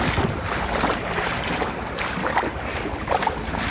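A person wading through shin- to knee-deep floodwater, the water sloshing and splashing irregularly around the legs with each step, with wind rumbling on the microphone.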